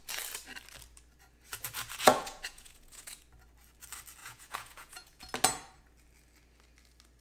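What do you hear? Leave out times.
Chef's knife cutting into a red onion on a plastic cutting board.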